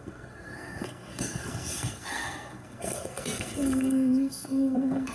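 A spoon clicking and clinking against a bowl while noodles are eaten, with a few sharp taps. From about three and a half seconds in, a child hums three short, level notes.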